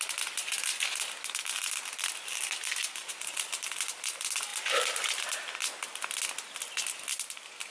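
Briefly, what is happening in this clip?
Small fire of dry sticks burning, crackling and popping rapidly.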